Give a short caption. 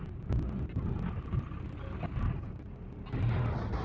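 Diesel engine of farm machinery running steadily.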